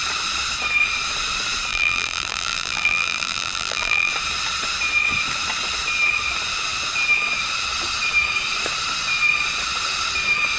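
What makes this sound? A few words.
insects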